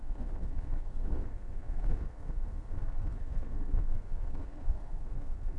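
Riding noise from a Honda Forza 125 scooter under way: wind buffeting the microphone in an uneven low rumble, over the scooter's running and road noise.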